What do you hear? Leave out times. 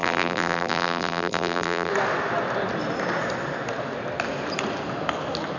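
Table tennis ball clicking off bats and table in a rally, with background voices murmuring in a large, echoing sports hall.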